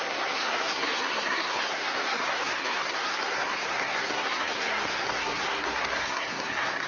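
Large crowd of schoolchildren applauding, a dense and steady clapping.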